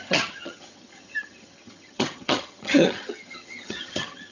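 Hands working soda bread dough: a handful of sharp, unevenly spaced slaps and knocks, with soft handling noise between them.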